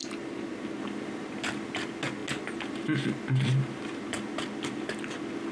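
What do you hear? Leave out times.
Chopsticks clicking and scraping in a styrofoam natto tray while picking up sticky fermented soybeans, a handful of light sharp clicks.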